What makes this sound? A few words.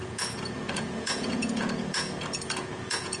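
pipe wrench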